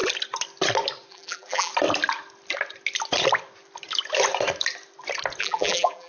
FX SaSc Hollow Water Sounds Splashing Splashes Gurgle Small Waves
Hollow Water Sounds Splashing Splashes Gurgle Small Waves